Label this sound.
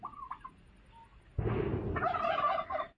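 bird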